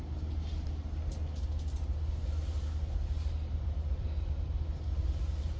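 Steady low rumble throughout, with a few faint rustles of flag cloth being folded about a second in.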